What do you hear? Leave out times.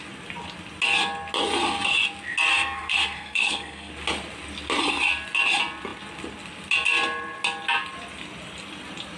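Metal spatula scraping and clanking against a wok in about five bursts of stirring, the strokes ringing briefly, over a steady sizzle of blended onion and garlic paste frying in oil until fragrant.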